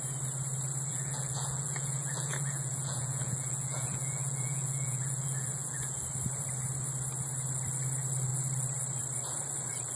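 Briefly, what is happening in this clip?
Steady high-pitched insect chorus, crickets or similar, with a steady low hum beneath and faint scattered rustles of footsteps through grass.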